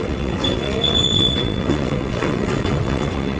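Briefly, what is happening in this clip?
Airport baggage carousel running empty, its conveyor slats giving a steady rumbling clatter.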